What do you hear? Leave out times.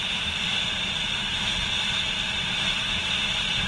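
Motorcycle cruising at steady road speed: a constant drone of engine and rushing wind on the bike-mounted microphone.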